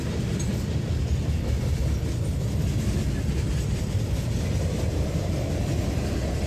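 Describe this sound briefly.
Norfolk Southern freight train passing close by.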